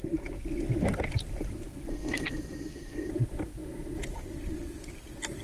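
Muffled underwater sound picked up by a camera below the surface: a steady low water rumble with a short gurgle just after the start and a few scattered sharp clicks and knocks.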